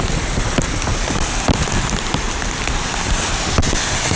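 Steady rain, with irregular sharp taps of drops striking close by. Near the end, the wash of a minivan's tyres through standing floodwater builds in.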